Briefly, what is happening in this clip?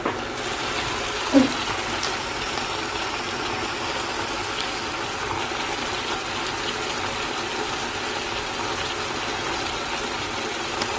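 Braised tofu simmering in its red chili sauce in a pan on a gas burner turned low: a steady sizzling hiss.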